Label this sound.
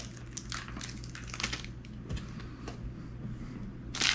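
snack wrapper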